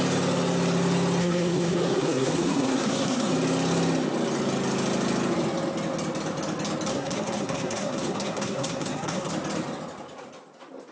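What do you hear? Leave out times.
Gravely 817 garden tractor's Onan CCKA twin-cylinder engine running steadily.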